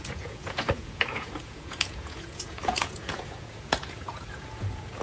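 Irregular light clicks and taps, about two a second, from cooking work at a wok on an outdoor stove.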